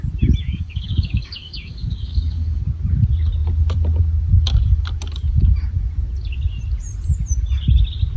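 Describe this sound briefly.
Wind buffeting the microphone with a low, gusty rumble.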